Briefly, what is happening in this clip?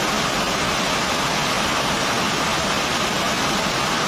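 Heavy rain pouring steadily.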